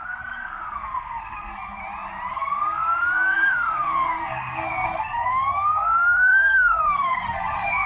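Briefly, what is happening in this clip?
Fire-brigade emergency vehicles' sirens passing on an emergency run.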